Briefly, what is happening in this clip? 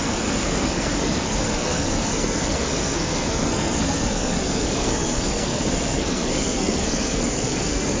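Steady, loud rush of a large waterfall in heavy flow.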